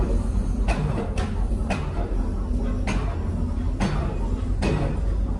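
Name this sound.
machinery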